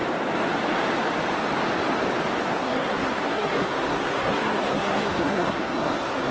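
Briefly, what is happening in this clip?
Sea waves breaking over a rocky shore in a steady rush of surf, with no letup.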